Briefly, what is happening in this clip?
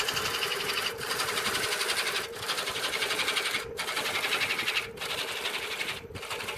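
Wooden blank spinning on a homemade electric wood lathe while a turning tool cuts into it: a dense, rapid chatter of the tool on the wood over the steady hum of the motor. The cutting breaks off briefly a few times.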